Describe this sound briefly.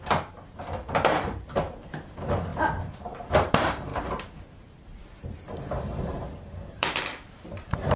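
Large plastic toy Volkswagen Beetle car being handled on a wooden floor, its hinged doors and roof panel opened and snapped shut.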